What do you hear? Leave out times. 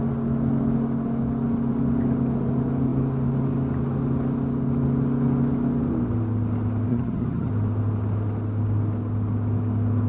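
2019 VW Golf R's turbocharged four-cylinder engine running at a steady engine speed.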